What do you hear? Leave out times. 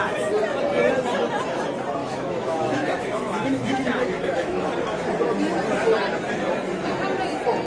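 Crowd chatter in a large hall: many voices talking at once, none standing out as a single speaker.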